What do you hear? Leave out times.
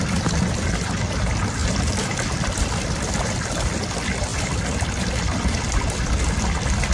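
Water trickling steadily, with a low rumble underneath.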